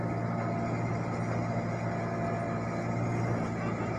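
Komatsu crawler excavator's diesel engine running steadily, an even low drone.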